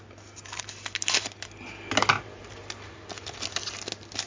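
Foil wrapper of a Panini Select trading-card pack crinkling and cards rustling as they are handled and flipped through, in irregular bursts, loudest about a second in and again just after two seconds.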